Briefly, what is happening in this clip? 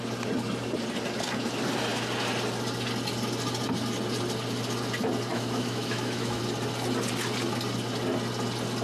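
Steady water flow in a reef aquarium's sump under the tank, with a steady low hum and scattered light knocks and clicks as equipment and wires are handled inside the wooden cabinet.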